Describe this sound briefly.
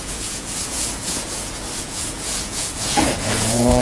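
Fingertips rubbing and massaging over oiled cornrow braids on the scalp: a steady run of soft, scratchy rubbing strokes.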